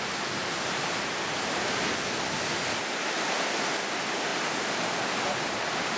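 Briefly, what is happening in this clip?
Ocean surf breaking on the beach, a steady wash of noise, mixed with wind.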